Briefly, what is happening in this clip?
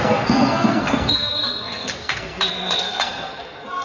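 A basketball bouncing on a hardwood gym floor, with voices and short high squeaks echoing in a large gymnasium.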